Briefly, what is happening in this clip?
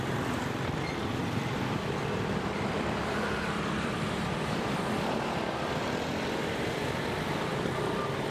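Steady street traffic noise.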